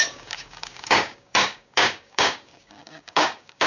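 Wooden mallet striking the end of a new wooden axe handle, driving the handle down into the axe head: about seven sharp knocks, a little under half a second apart, with a short pause about halfway through.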